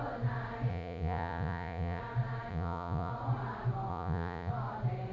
hundreds of old woman are sitting in the temple chanting together, Sony PCM D50 + Soundman OKM II